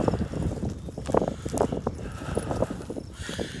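Footsteps crunching through dry, cut grass and stubble in an uneven run of short crunches.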